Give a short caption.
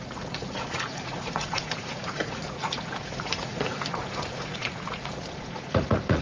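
Stovetop cooking sounds: a few sharp metal knocks and clatters of pots, lid and utensils.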